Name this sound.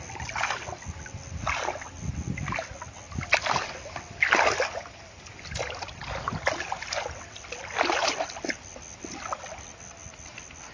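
wading splashes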